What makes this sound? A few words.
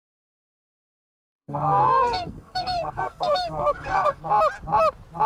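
goose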